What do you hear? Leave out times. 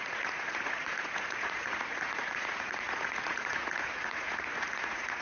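Audience applauding: dense, steady clapping, with sharper single claps standing out from people close by.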